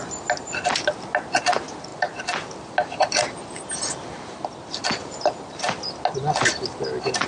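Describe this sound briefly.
Stainless carving knife shaving a dry, knotty blackthorn branch: a series of short, sharp cuts, irregularly spaced.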